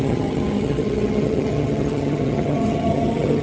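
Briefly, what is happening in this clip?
Electric multiple unit (EMU) suburban train running, heard from on board, with the wheels rumbling on the track. The electric motors whine in several tones that climb slowly in pitch as the train gathers speed.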